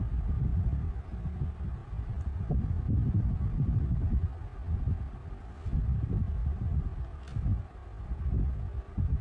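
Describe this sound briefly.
Low, uneven rubbing and bumping of hands and arms moving over paper on a tabletop, in loose surges, with a few faint clicks as crayons are handled in their box.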